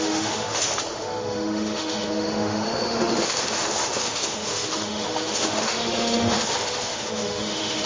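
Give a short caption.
Bissell CleanView upright vacuum cleaner running on carpet, its motor hum wavering slightly in pitch as it is pushed back and forth.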